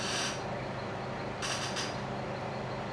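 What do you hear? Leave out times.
A steady low machine hum with hiss.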